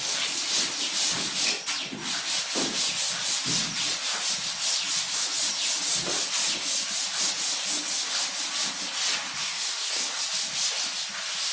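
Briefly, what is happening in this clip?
Short scratchy strokes of writing on a board or page.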